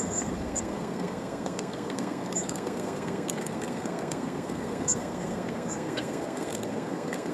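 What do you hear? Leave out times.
Small songbirds giving scattered, very short, high chip notes over a steady background hiss, with three sharp clicks standing out as the loudest sounds.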